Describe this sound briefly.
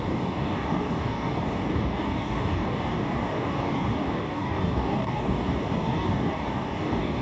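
Steady road and tyre noise of a car driving on a highway, heard from inside the cabin: an even, low noise with no breaks or changes.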